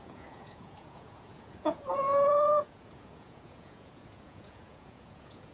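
A domestic hen calls once, about one and a half seconds in: a short clipped note, then a drawn-out call just under a second long that rises slightly in pitch and cuts off suddenly.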